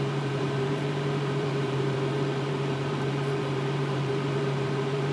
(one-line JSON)
{"title": "Neringos sav., Lithuania - Navigational Tower", "date": "2016-07-31 12:07:00", "description": "Recordist: Raimonda Diskaitė\nDescription: Near a navy navigation tower near the beach on a sunny day. Industrial sound, wind and insects in the background. Recorded with ZOOM H2N Handy Recorder.", "latitude": "55.32", "longitude": "20.99", "altitude": "2", "timezone": "Europe/Vilnius"}